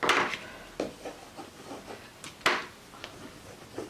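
Chunky wood-cased crayons knocking against the tabletop as they are put down and picked up: three sharp clacks, the loudest just after the start and another about two and a half seconds in, with a few faint ticks between.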